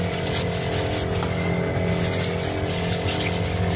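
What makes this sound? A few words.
sprayer pump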